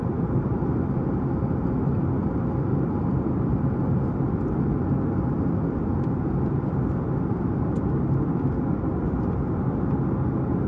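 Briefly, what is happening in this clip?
Steady cabin drone of a Boeing 737-9 MAX climbing after takeoff: its CFM LEAP-1B engines at climb power and the rush of air past the fuselage, heard inside the cabin, with a faint steady hum beneath.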